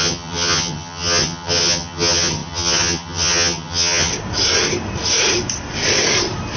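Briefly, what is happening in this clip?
A hairbrush stroking repeatedly through natural type 4 hair, sleeking it back into a high puff.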